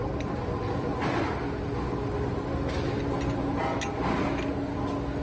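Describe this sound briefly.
Steel plates cut from old leaf springs clacking and clinking against each other as they are picked up off a heap and stacked by hand, about half a dozen irregular sharp clacks, over a steady hum of workshop machinery.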